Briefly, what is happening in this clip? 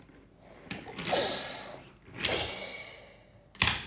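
Two breathy, hissing whooshes made with the mouth.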